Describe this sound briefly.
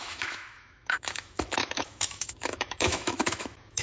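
Hands handling groceries and kitchen containers: packaging crinkling and tearing, with clicks and knocks of plastic and glass containers set down and opened. It comes in short bursts broken by abrupt cuts.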